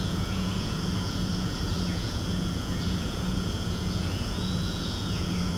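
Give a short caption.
Steady background noise.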